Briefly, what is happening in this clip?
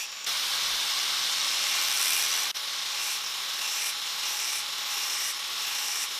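Angle grinder with a thin cutting disc cutting crosshatch grooves into a steel bar held in a vise.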